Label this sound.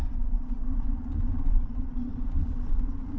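car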